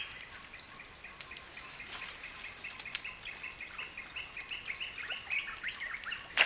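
Steady high insect drone with many short bird or insect chirps and a single sharp click about halfway. Near the end comes a sudden loud splash as a giant snakehead (toman) strikes the lure at the water's surface.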